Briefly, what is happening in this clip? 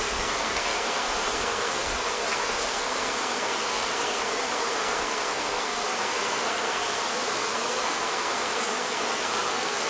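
Honeybee colony humming steadily at the open top of the hive. The hum is calm and quiet, which the beekeeper takes as a sign the bees are accepting a newly introduced queen.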